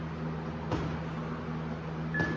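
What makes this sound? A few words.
footsteps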